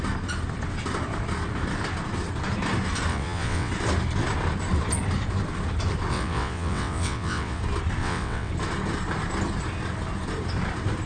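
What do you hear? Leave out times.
An open-sided passenger vehicle drives along, its engine and running gear giving a steady low drone with faint rattles over it.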